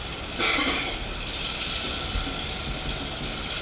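Steady hiss of room tone through the microphone, with one short rustle a little over half a second in.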